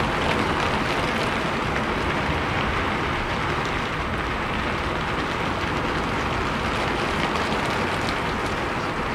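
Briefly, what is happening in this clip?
Steady rain, an even hiss with scattered louder drops, used as the cover sound under which the subliminal affirmations are hidden.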